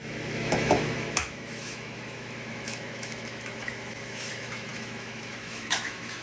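Egg frying in a non-stick pan: a steady sizzle with a low hum beneath it, broken by a few sharp taps and cracks of the eggshell.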